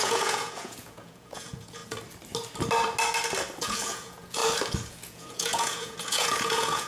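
Light plastic cups clattering and tumbling on a hardwood floor as ferrets knock them over, in repeated bursts of rattling clatter.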